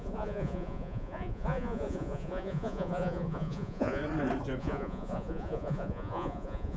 berlin, werbellinstraße: flohmarkt, imbiss - the city, the country & me: flea market, snack stall
woman putting bottles in the fridge, venders and visitors of the flea market
the city, the country & me: april 17, 2011